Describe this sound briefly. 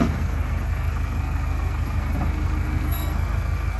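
JCB 3DX backhoe loader's diesel engine running steadily while its backhoe arm digs.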